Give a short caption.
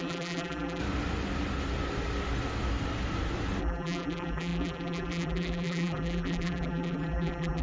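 A 2009 Cadillac CTS 3.6-litre V6 idling steadily.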